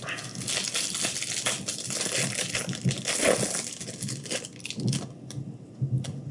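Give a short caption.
Plastic wrapping and card packs being torn open and handled.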